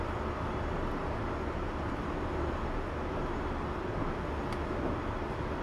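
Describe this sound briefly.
JR Central 373 series electric train running at steady speed, heard from inside its motor car: a steady running rumble of wheels on rail and running gear.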